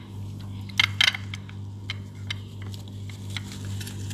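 Small clicks and rustles of a plastic toy doll being handled and tucked into a clear plastic box lined with tissue. The loudest handling noise comes about a second in, over a low steady hum.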